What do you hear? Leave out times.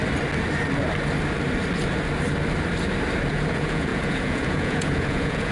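Steady cabin noise of a Boeing 787 taxiing after landing: engines at low taxi thrust and the air-conditioning hiss, with a few faint light ticks.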